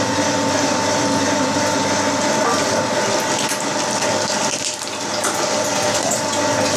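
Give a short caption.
Electric meat grinder running steadily with a constant motor hum, grinding pork chunks through the coarse 6 mm plate as they are pushed down the feed throat. Light clicks and knocks now and then.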